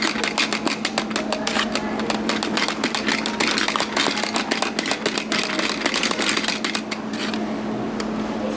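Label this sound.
machine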